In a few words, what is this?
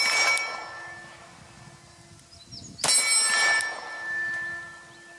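steel target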